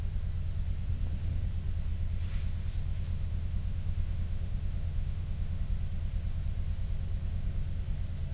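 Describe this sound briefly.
Transit bus idling at a stop, heard from inside the cabin: a steady low rumble.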